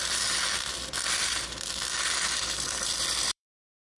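Compressed-air flux recovery system of a submerged-arc welder running: a steady rushing hiss as the recovery nozzle, dragged behind the weld, sucks up loose granular flux. It cuts off suddenly about three and a half seconds in.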